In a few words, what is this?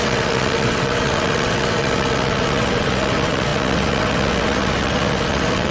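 piling rig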